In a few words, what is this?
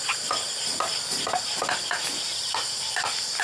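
mallet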